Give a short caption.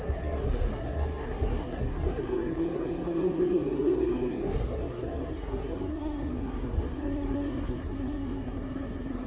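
Scania Metropolitan MD60 double-decker bus's diesel engine heard from inside the lower saloon, running loud and steady under power.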